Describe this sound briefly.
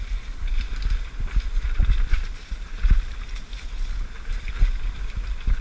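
Mountain bike riding fast down a rough dirt forest trail, heard from a helmet-mounted camera: a steady low rumble of wind and trail on the microphone, with frequent knocks and rattles as the bike hits roots and bumps.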